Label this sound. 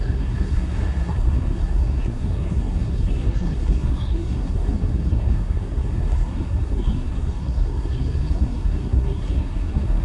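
ambient outdoors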